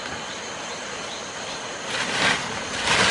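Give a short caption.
Steady outdoor ambience of river water running, with insects chirping in a fast regular series of short high notes.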